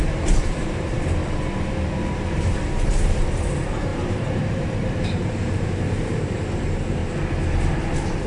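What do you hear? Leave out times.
Cabin noise of a 2009 Mercedes-Benz O530 Citaro Facelift city bus on the move: a steady engine and drivetrain rumble with faint whining tones that drift in pitch. A few short knocks and rattles.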